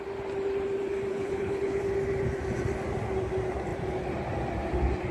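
Distant engine drone: a steady held hum over a low rumble, growing a little louder about half a second in.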